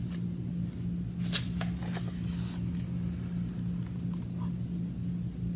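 Pages of a hardcover picture book being turned: a few soft paper rustles and flicks, the sharpest about a second in, over a steady low hum.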